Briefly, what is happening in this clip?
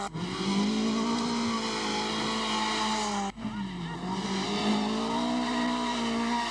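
Rally car engines revving hard on gravel stages, the pitch climbing and dropping again and again through the gears.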